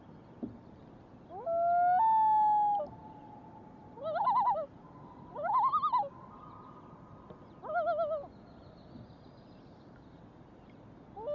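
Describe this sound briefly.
A man's falsetto calls, imitating a bird.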